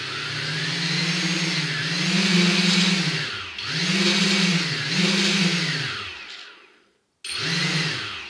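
Octocopter's brushless motors running on the bench to test their wiring, a whine that rises and falls in pitch several times as they speed up and slow down, cutting off about six and a half seconds in; a short second spin-up follows about half a second later and dies away.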